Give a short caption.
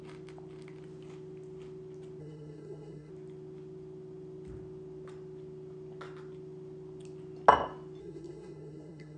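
A man eating a sandwich: faint chewing and mouth clicks over a steady low hum.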